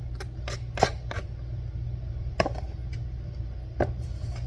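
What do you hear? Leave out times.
Small kitchen knife snipping the toenails off raw chicken feet against a cutting board: irregular sharp clicks and taps, over a steady low hum.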